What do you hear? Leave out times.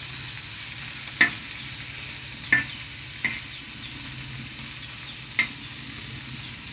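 Shrimp frying in oil in a black iron pan, a faint steady sizzle, stirred with a metal spatula.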